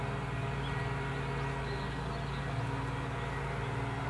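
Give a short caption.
Steady low mechanical hum made of several constant tones.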